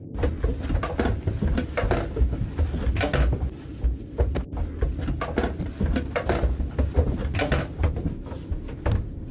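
Irregular footsteps and knocks of handled gear as someone moves through a small room, with a low rumble of handling noise on a body-worn camera's microphone.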